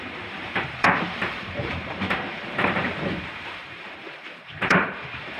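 Two sharp knocks about four seconds apart, with faint rustling and handling noise between them.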